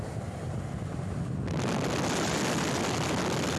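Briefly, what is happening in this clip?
Steady road and wind noise of a car driving on a highway, heard from inside the car.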